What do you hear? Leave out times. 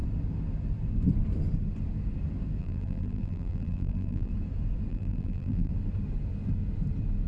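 Steady low rumble of a car driving along a country road, tyre and engine noise heard from inside the cabin.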